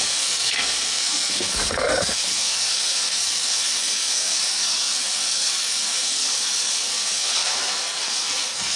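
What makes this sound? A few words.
steam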